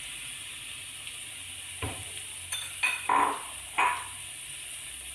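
Shallots frying in hot coconut oil in a pan, a steady sizzle, with a spoon knocking and scraping against the pan about four times in the middle as they are stirred.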